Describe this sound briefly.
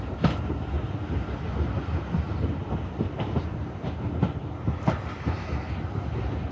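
Steam-hauled passenger coach running along the track.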